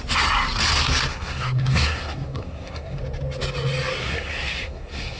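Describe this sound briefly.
A sheet of printer paper being folded diagonally by hand, rustling and rubbing as the fold is brought over and the crease is pressed flat with the fingers. The sound comes in several short bursts.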